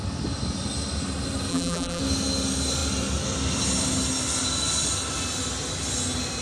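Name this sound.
freight train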